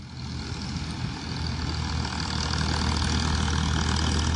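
Farmtrac tractor's diesel engine running steadily as it pulls a straw reaper through wheat stubble, with the reaper's hiss of blown straw over the engine drone. The sound grows louder as the rig approaches, and the tractor is pulling easily.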